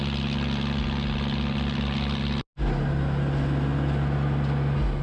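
Fishing boat's engine running steadily under way, a constant low drone with water and wind hiss over it. The sound breaks off for a moment about halfway through, then carries on.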